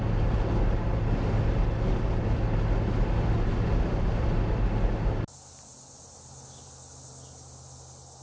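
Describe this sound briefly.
Steady road and engine noise inside a vehicle's cabin at highway speed, with a strong low hum.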